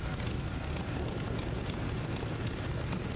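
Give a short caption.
Pulling tractor's racing engine running loud and steady at high revs while towing the weight sled.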